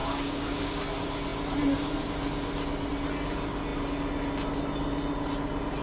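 City bus running, heard from inside the cabin: a steady drone with a constant low hum.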